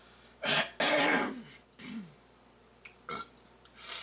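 A woman's loud, breathy vocal exhalations: a quick sharp breath, then a longer falling 'haah', and a shorter falling one about a second later, a reaction to sour grapefruit.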